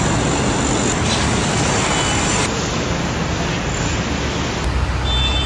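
City street noise: a steady rush and hum of traffic, with a brief high tone about five seconds in.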